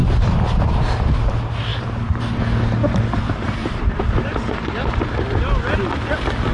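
Wind rumbling on the microphone, with scattered small ticks and knocks. Short high whooping calls start near the end.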